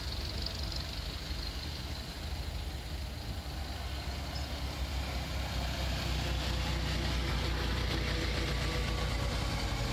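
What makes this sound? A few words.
car engine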